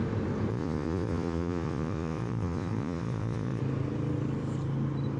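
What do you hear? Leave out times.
Road traffic: motor vehicle engines running close by.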